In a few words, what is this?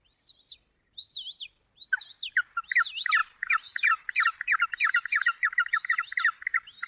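animals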